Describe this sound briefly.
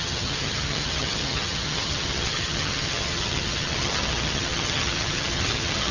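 Steady, even rushing noise at a constant level, with a few soft low thumps.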